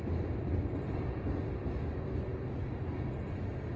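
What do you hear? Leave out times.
Freight train cars rolling past on a curve: a steady rumble and clatter of wheels on rail.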